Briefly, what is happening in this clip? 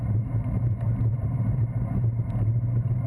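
Steady loud rumble of wind and road vibration from a bicycle riding on wet pavement, picked up by a handlebar-mounted GoPro Hero 2, with a strong low hum.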